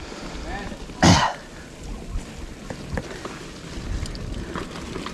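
A single short cough from a rider about a second in, over a steady low rumble of wind on the microphone while riding.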